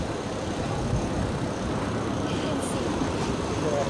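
Steady outdoor background noise with faint, indistinct voices, and a small high tick a little before three seconds in.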